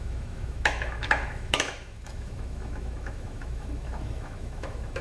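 Ratchet wrench clicking as it backs out the valve body bolts of a Subaru Lineartronic CVT, with three sharper clicks in the first two seconds, then fainter ticks.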